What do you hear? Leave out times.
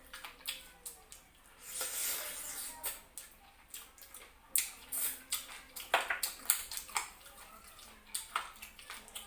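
Close-up eating sounds of chicken and fufu eaten by hand: wet chewing, lip smacks and finger sucking, heard as scattered short clicks.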